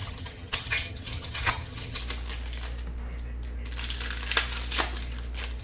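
Foil trading-card pack wrapper crinkling and the cards being handled on the table, in irregular rustles and light clicks, over a steady low hum.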